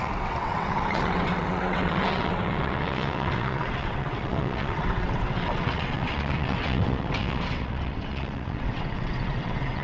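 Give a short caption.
Off-road vehicles driving slowly over a dusty dirt field: engines running with tyre and gravel noise, steady and loud.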